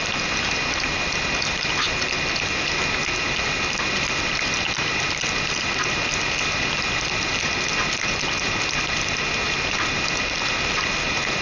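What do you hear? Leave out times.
A cat eating chicken broth and meat from a bowl: faint, irregular small wet clicks of its mouth at the food, over a steady faint high whine.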